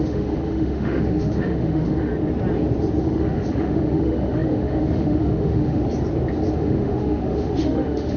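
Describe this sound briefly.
Inside the carriage of a Class 150 Sprinter diesel multiple unit running along the line: a steady drone from its underfloor diesel engine and the rumble of wheels on rail, with scattered faint clicks from the track.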